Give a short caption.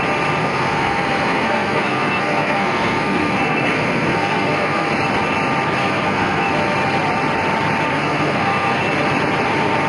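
Homag KL 26 Optimat double-sided edgebanding machine running: a steady, even machine noise with a few faint steady tones.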